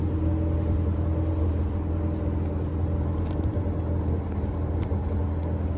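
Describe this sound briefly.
A steady low mechanical hum with several steady tones dominates. Above it are a faint hiss and scattered small ticks, as of light rain falling near the microphone.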